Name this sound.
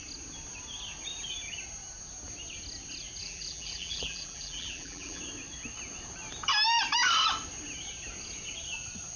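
junglefowl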